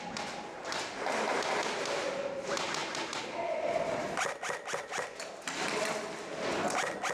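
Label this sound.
airsoft gun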